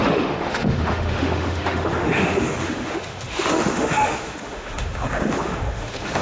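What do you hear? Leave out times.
Kayak paddle strokes in slow river water.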